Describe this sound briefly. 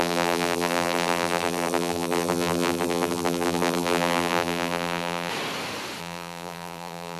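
Ocean surf breaking and washing up a sandy beach, rising and falling with the waves, with wind on the microphone.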